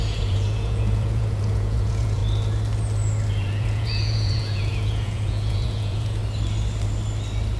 Schwäbisch Gmünd, Germany - Taubental Forest in the afternoon
12 May, ~16:00